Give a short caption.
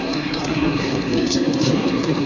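Kitchen tap running water into a sink, a steady rush, with several sharp knocks from handling.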